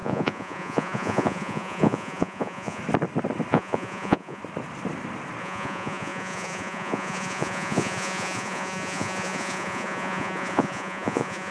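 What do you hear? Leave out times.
Wind and road noise from a moving car, picked up by a phone held at the side window.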